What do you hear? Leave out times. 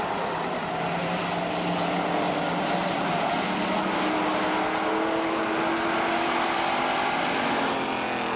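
A pack of street stock race cars running at racing speed, their engines loud and steady, with engine pitch rising and falling as cars pass.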